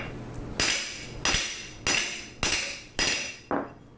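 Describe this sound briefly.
Hammer blows on a steel go-kart chain sprocket lying on a concrete floor, straightening the bent sprocket. A few lighter taps come first.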